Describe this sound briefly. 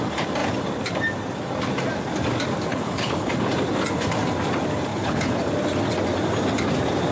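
Small powered jeep-ride cars running along a metal guide-rail track, rattling and clicking as they roll. The sound grows gradually louder as the cars come closer.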